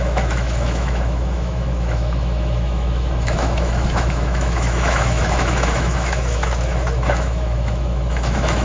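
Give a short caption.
John Deere excavator's diesel engine running steadily while its arm tears into a wooden house. Timber and debris crunch and crack in bursts.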